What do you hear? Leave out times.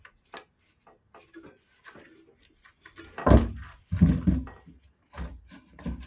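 Metal tools and clutch parts clicking.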